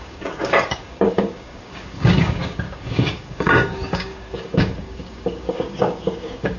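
Metal parts of an Elite Turbo Muin trainer clinking and knocking as they are handled during reassembly: a string of irregular clinks, some ringing briefly, the loudest about three and a half seconds in.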